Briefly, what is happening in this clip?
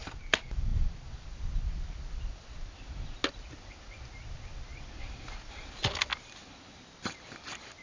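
Low, uneven rumbling buffeting on the microphone, with a scattering of sharp clicks and taps as a level is held against a wooden post and a metal rod is worked into wet concrete at its base.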